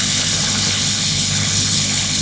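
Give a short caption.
Methyl flushing fluid and air hissing steadily out of a refrigerator condenser's outlet pipe, driven at strong pressure by a running freezer compressor, with a steady low hum underneath. This is the flush that carries moisture out of the condenser before the filter-drier is fitted.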